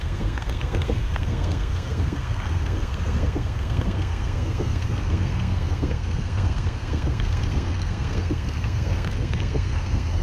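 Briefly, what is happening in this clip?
A car driving on a wet road: a steady low rumble of tyre and wind noise, with scattered light ticks throughout.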